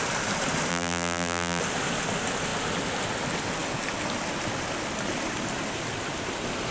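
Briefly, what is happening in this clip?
Shallow mountain creek running over rocks and pebbles: a loud, steady rushing of water.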